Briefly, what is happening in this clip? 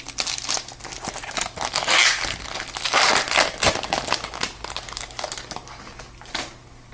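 Plastic wrapper of a pack of baseball cards crinkling as it is handled and opened and the cards are drawn out.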